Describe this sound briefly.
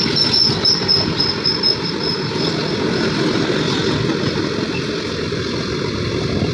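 Long freight train of tarpaulin-covered open wagons rolling past at close range behind an electric locomotive: a steady, loud rumble of steel wheels on the rails.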